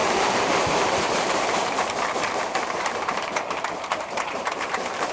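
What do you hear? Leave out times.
Football spectators cheering and applauding a goal.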